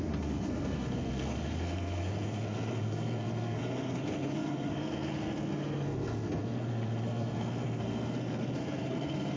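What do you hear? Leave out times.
Off-road vehicle engine running continuously.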